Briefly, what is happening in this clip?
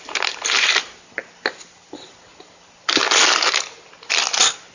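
Clear plastic packaging crinkling in irregular bursts as wooden cuticle sticks are pulled out of their bag and set down.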